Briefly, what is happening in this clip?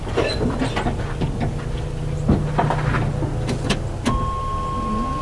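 Scattered clicks and knocks of someone handling the 1986 Chevy truck's controls.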